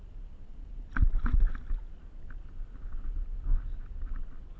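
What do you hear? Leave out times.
A hooked barramundi thrashing and splashing at the side of a kayak as it is gripped by the jaw and lifted from the water.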